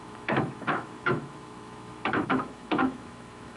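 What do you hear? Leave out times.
Series of sharp clacks and knocks coming in irregular clusters of two to five, each with a short ring.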